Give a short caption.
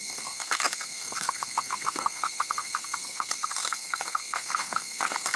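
Crisp snaps, taps and rustles of fresh bamboo shoots being handled and their sheaths peeled, with footsteps on dry bamboo leaf litter.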